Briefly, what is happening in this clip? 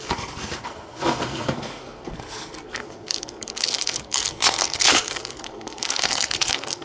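Foil trading-card pack wrappers being torn open and crumpled while a stack of cards is handled.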